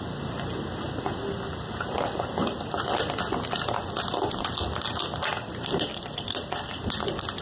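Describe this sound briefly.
Domestic cat chewing a whole small raw rat.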